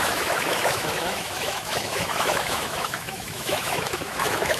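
Shallow sea water washing and lapping around people sitting in it at the water's edge: a steady wash with small scattered splashes.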